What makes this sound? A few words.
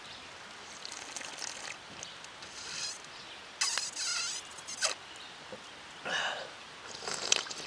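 slurping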